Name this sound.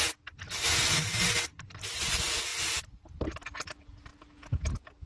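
power ratchet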